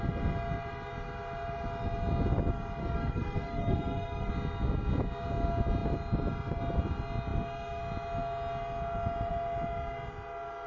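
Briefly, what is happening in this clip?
Remembrance sirens and horns sounding together in one long, steady, many-toned blare, the 9:05 signal marking Atatürk's death anniversary.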